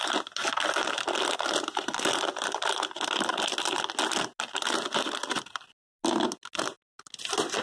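Plastic packaging crinkling and rustling as plastic spring clamps are pulled out of it and laid down. It goes on dense for about six seconds, then breaks into a few short rustles near the end.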